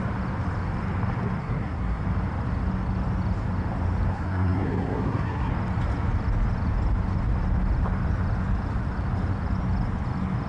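Steady low drone of marine diesel engines, an even hum with a rumble beneath it.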